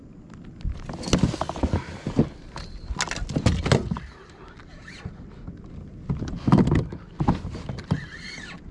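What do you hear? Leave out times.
Kayak paddle strokes.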